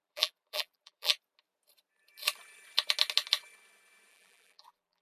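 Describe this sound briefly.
Kitchen knife chopping an onion on a wooden cutting board, in quick runs of taps with pauses in between.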